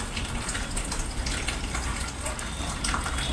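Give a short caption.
Bare hand mixing rice with wet pork curry and gravy: soft, wet squishing with many small clicks.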